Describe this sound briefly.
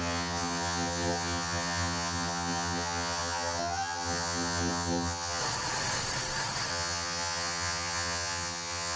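Large vertical band saw running steadily, its blade cutting lengthwise through a thick hardwood slab, with a loud, constant hiss and a steady hum.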